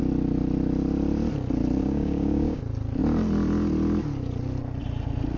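Yamaha Raptor 700 sport ATV's single-cylinder four-stroke engine running under throttle while being ridden. The revs dip and climb again a few times as the throttle comes on and off.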